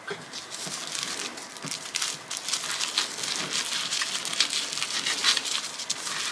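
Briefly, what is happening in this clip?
Thin polyethylene plastic bag crinkling and rustling as it is rolled up tightly by hand around a paracord loop, with many small crackles.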